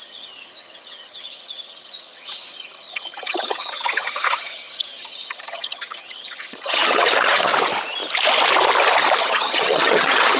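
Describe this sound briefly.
Water splashing and trickling around a kayak on a small river. It comes in uneven stretches.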